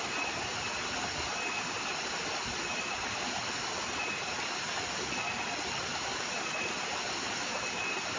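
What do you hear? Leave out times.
Small waterfall splashing steadily into a rocky stream pool.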